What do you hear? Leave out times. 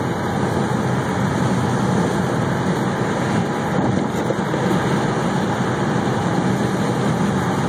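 Steady road noise from inside a moving car: tyres and engine at cruising speed, with three brief louder swells along the way.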